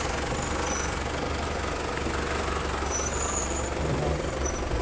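Mitsubishi Shogun (Pajero) 3.2 DI-D four-cylinder turbodiesel running at low revs as the 4x4 crawls through mud; the engine note swells near the end.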